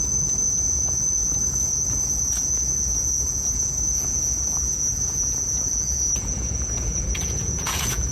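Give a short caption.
Insects keep up a steady high-pitched drone, with a constant low rumble underneath and a few faint clicks.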